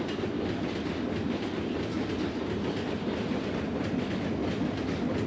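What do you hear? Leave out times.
Freight train of loaded double-deck car-transport wagons rolling past close by: a steady rumble of wheels on rails with rapid clickety-clack over the rail joints.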